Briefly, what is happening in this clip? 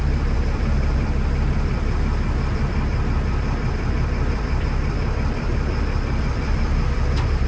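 Military LMTV truck's diesel engine running steadily as the truck reverses slowly, a deep even drone heard from inside the cab.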